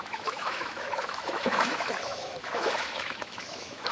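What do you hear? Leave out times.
Water splashing and sloshing as a person wades through a shallow river, in irregular bursts.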